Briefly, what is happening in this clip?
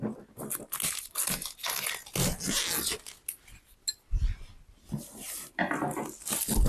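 Clear plastic shrink wrap being torn and pulled off a cardboard board-game box.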